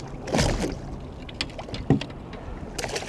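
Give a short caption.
Hooked rockfish splashing at the surface beside a boat: a handful of irregular splashes over the lap of water against the hull.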